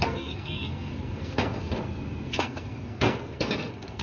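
About six sharp knocks of hard objects striking, at uneven intervals, the loudest a little past three seconds in, over a steady low rumble of street traffic.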